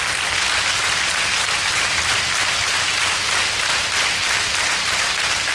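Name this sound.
crowd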